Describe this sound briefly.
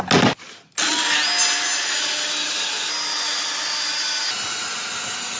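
Plastic and metal clicks and knocks as a Festool Gecko suction adapter is screwed to and handled on an aluminium guide rail.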